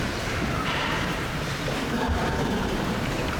sonic scape while people gather, wooden benches, coughs, snuffle ...